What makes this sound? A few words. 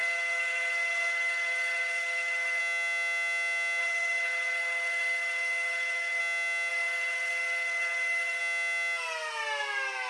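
siren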